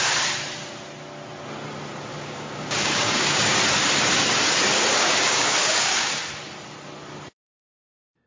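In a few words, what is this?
noise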